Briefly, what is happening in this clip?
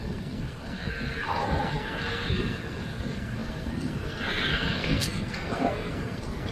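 Steady low rumble of wind on the microphone and tyres rolling on pavement from a moving bicycle.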